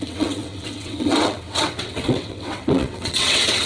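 Cardboard box and paper rustling and tearing as a gift is unpacked, with two light knocks about two and three seconds in.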